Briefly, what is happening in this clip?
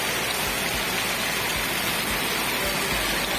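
Heavy monsoon rain pouring onto a flooded street, a steady dense hiss of drops splashing into standing water.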